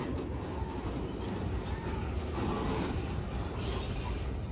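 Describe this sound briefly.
Container freight train's wagons rolling past close by.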